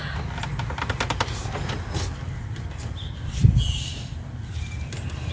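A knife cutting into the old rubber intake hose at the throttle body: a run of light clicks and rubbing, with a soft bump about three and a half seconds in.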